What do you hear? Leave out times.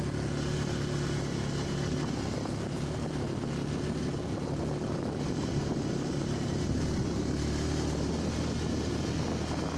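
Yamaha WR125R motorcycle's single-cylinder engine running steadily at low speed on a gravel track, with a steady hiss of wind and road noise over it.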